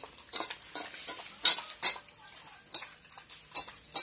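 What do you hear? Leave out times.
Stainless steel dog bowl clinking and rattling as a Siberian husky puppy feeds from it, its muzzle knocking the metal.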